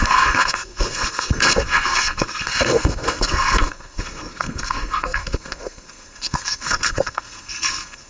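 Close rustling and scraping of jacket fabric against a body-worn camera, with irregular knocks and clicks, the loudest about four seconds in, as the camera is jostled; it quietens from about six seconds in.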